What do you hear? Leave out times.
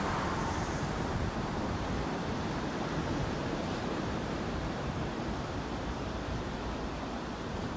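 Road traffic: cars passing.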